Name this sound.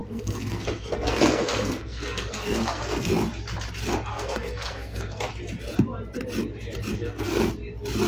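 pumpkin scraping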